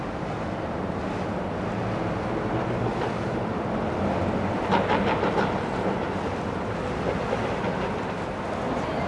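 Boat out on the water: water washing and churning over a low engine hum, with wind on the microphone. A quick run of slaps comes about four and a half seconds in.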